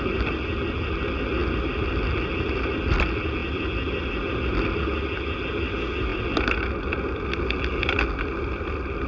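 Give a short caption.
Wind rushing over a bike-mounted camera and tyres running on asphalt during a road-bike descent, a steady rushing noise broken a few times by sharp knocks from bumps in the road.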